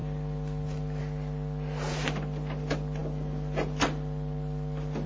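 Door handle being worked, its latch giving a few short clicks, the sharpest around four seconds in. A steady electrical hum runs underneath.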